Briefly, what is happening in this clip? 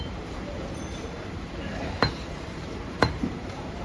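Heavy butcher's cleaver chopping goat liver on a wooden chopping block.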